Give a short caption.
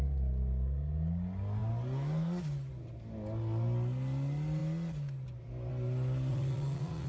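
Turbocharged Mazda Miata's four-cylinder engine heard from inside the cabin, accelerating hard through the gears.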